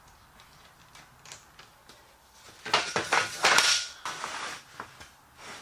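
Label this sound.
circular saw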